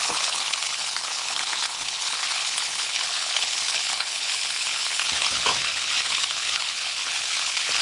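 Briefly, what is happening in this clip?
Blanched bracken fern and julienned vegetables sizzling steadily as they are stir-fried with chopsticks in sesame oil in a nonstick pan.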